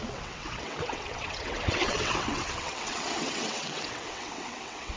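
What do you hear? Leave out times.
Small ocean waves washing in over rocks and draining back through a narrow rocky channel: a continuous rush of water that swells and eases with each surge.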